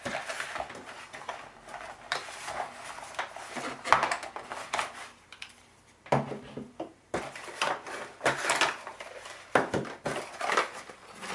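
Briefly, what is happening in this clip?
Hands handling a cardboard packaging insert and unpacking bike-light parts: card rustling and sliding.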